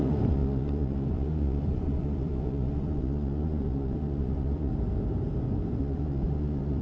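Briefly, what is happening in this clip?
Airbus A220-300 cabin noise in flight: the steady rumble of its Pratt & Whitney PW1500G geared turbofans and the airflow, heard from a window seat beside the engine.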